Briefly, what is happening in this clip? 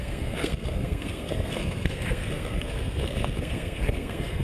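Steady rush of wind over a helmet-mounted camera's microphone as a short-track speed skater glides at speed, a dense low rumble with a few faint clicks.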